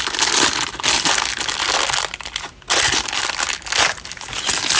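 Clear plastic bank coin bag crinkling as it is handled and torn open, with a brief pause just before the middle.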